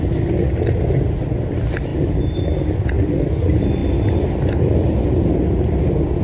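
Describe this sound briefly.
City street noise: a steady low rumble of road traffic.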